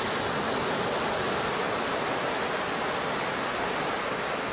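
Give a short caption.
Small ocean waves breaking and washing up a sandy beach: a steady rush of surf that swells and eases as each wave runs up the sand.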